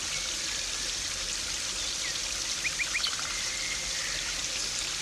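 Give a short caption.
Water splashing and trickling steadily into a garden koi pond, with a few sharper splashes now and then and faint bird chirps in the background.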